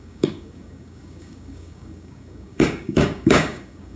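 Sharp plastic-and-cardboard clicks and taps from a tennis ball can being handled: one about half a second in, then three louder ones in quick succession near the end.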